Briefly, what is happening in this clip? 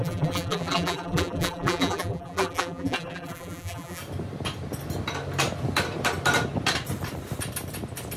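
Steel hand tools clinking and knocking against a steel die and a freshly cast piston, over a steady machine hum.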